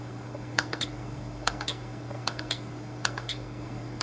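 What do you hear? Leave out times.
Plastic clicks of a computer mouse button as keys on an on-screen keyboard are picked one after another.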